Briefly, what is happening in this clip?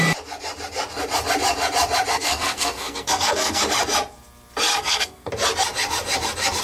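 Half-round file rasping on a wooden guitar neck heel in repeated strokes.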